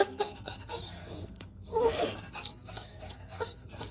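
Maltese panting quickly in short, regular breaths about three a second, with a short whine about two seconds in.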